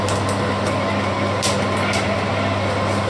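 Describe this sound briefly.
An induction hob is running under an enamelled cast-iron pot, giving a steady low hum over a constant hiss.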